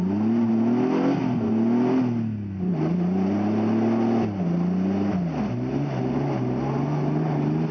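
2000 Ford Explorer's engine revving up and down several times, then holding at a steadier, lower pitch for the last couple of seconds, as its wheels spin in mud.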